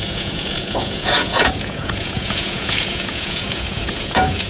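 Garlic, chili and rosemary sizzling in melted butter in a frying pan on a portable gas stove, a steady frying hiss. A few short clinks and scrapes sound as the pan is shifted and lifted on the burner grate, the loudest near the end.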